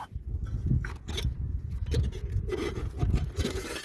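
Nesting camp cookware being taken apart: pot, lid and outer pot scraping and knocking against each other, with a longer scrape about three seconds in, over a low rumble.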